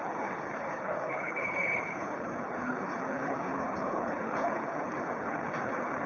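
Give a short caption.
Dense city traffic on a roundabout: a steady wash of car and coach noise mixed with a stream of bicycles.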